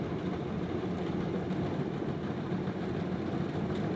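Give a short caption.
Kubota DC105X combine harvester running steadily as it cuts through standing rice: a constant diesel engine drone that keeps an even pace and level throughout.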